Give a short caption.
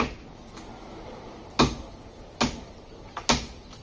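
A blade chopping into a tree branch.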